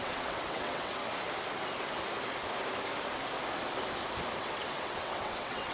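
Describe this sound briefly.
Small, shallow creek babbling over stones, sticks and a log: a steady, even rush of running water.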